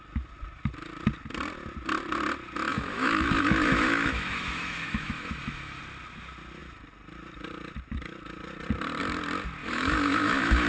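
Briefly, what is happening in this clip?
Suzuki RM-Z450's four-stroke single-cylinder engine as the motocross bike is ridden over a rough dirt track, heard from a helmet camera: the throttle opens and closes again and again.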